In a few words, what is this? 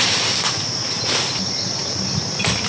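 insects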